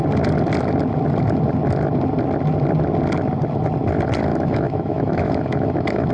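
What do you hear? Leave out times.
Steady running noise of a vehicle cruising along a road, heard from a camera mounted on it: a constant low engine hum under road and wind noise, with frequent light clicks or rattles.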